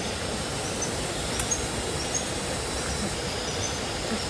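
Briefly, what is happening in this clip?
Outdoor rural ambience.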